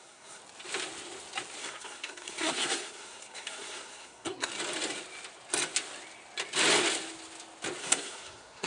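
Steel shovel scraping and rubbing compost back and forth across a wooden-framed wire-mesh sifting screen, in repeated strokes a second or two apart, to push it through the mesh.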